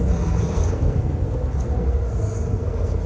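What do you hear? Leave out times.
Road and engine noise of a moving car heard from inside the cabin.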